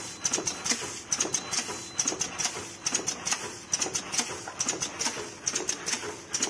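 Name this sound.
packing machine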